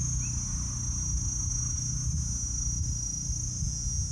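A chorus of insects makes a steady, high-pitched drone, with a low irregular rumble underneath.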